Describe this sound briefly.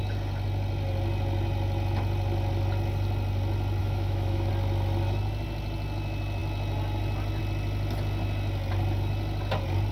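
Heavy diesel machinery engine idling steadily.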